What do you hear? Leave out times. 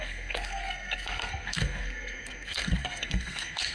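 Close-miked mouth sounds of a person chewing rice and wood larvae eaten by hand: many wet clicks and smacks with occasional crunches, over a faint steady hiss.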